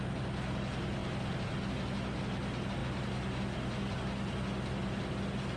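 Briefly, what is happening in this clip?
Frick circular sawmill running steadily at speed, a constant low hum with no cut under way.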